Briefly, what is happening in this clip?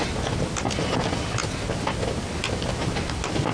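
Wire cutters snipping thin wires off the back of a wiring-harness connector one after another.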